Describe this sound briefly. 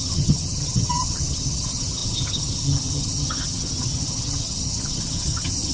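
A chorus of cicadas keeps up a steady, high-pitched summer buzz.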